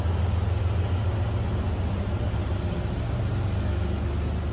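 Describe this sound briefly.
MBTA commuter rail diesel locomotive pulling a train out of the station, its engine running with a steady low throb.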